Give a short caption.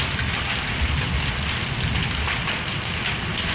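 Hailstones and rain hitting bare ground: a dense, irregular clatter of sharp ticks over a steady hiss, with a low wind rumble on the microphone.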